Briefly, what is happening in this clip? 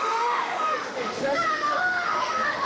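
Fight crowd and cornermen shouting and yelling, many voices overlapping without a break.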